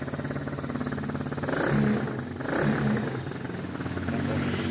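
A 150cc four-stroke ATV engine running with the throttle blipped twice, about two and three seconds in, so that the note briefly rises and gets louder before settling back.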